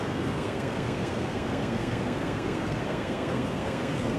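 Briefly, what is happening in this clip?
Steady hiss of room noise, with faint scratches of chalk on a blackboard as arrows are drawn.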